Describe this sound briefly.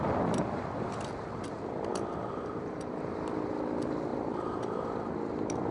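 Harbour background.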